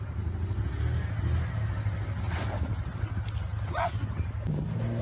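Off-road vehicle engine running with a low rumble, broken by two short bursts about two and a half and three and a half seconds in, the second a shout. Near the end the engine settles into a steadier, higher drone.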